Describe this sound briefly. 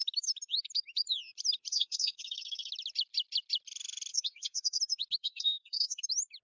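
Algerian goldfinch (European goldfinch) singing.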